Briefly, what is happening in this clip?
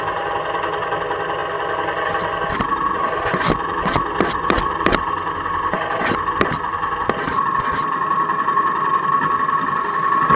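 Honda Fourtrax 300 ATV's single-cylinder four-stroke engine during riding.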